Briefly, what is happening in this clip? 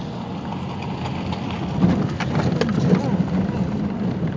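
Car cabin road noise from driving at a steady pace, a constant rumble of tyres and engine.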